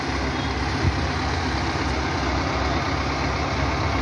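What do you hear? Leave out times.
Truck-mounted mobile crane's diesel engine idling steadily.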